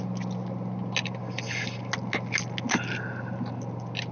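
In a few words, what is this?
pliers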